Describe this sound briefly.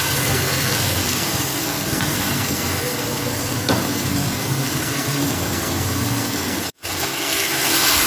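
Beef, tomato and spice masala sizzling steadily as it fries in a karahi, with a few clicks of the spatula against the pan.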